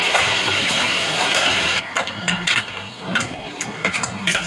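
Beef-skin adobo sizzling steadily in a wok, cutting off after about two seconds; then a series of sharp, irregular clinks and knocks of a plate and utensils.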